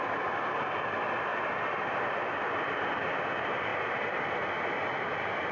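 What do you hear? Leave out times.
Boeing 737 jet engines at taxi power: a steady rushing jet noise with a faint high whine.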